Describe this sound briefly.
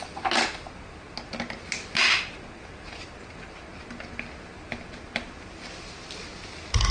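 Close handling noise of a partly dismantled cordless impact driver: scattered small clicks and taps of plastic and metal parts as the wiring and trigger switch are worked loose.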